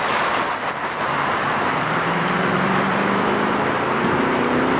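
Steady road traffic noise, with one vehicle's engine pulling away, its pitch climbing from about two seconds in.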